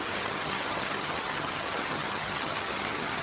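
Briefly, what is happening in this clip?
Steady rain falling, an even hiss of raindrops that does not change.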